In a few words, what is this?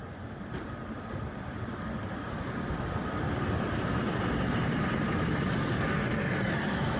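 passenger train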